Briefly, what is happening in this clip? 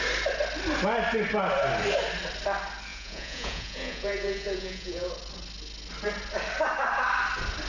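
People's voices talking throughout, the words not made out, over a steady low hum.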